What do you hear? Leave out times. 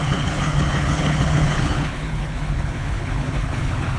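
Diesel-electric locomotive engine running with a steady low hum, growing louder for a while mid-way as the train moves off with its coaches rolling along the rails.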